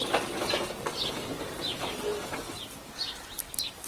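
Birds chirping, a scatter of short high falling chirps, over the faint rolling and grinding of home-made steel railway wheels on steel flat-bar rails.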